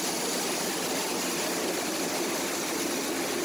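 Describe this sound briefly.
Helicopter hovering overhead, its rotor and engine running loud and steady with a constant hum.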